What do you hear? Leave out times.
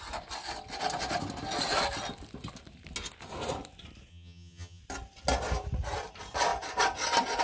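Rapid, repeated scraping strokes, as of something rubbing hard against wood.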